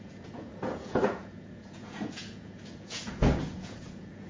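Refrigerator door opened and then shut with a thud about three and a half seconds in, with a couple of lighter knocks before it.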